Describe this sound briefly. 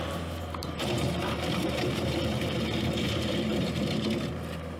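Four-cylinder turbo diesel (Kubota V3800) of a 2009 Bobcat T320 track loader running steadily.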